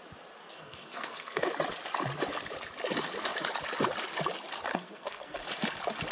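A hooked brown trout splashing and thrashing at the surface of a stream as it is reeled in close, the water sloshing irregularly from about half a second in.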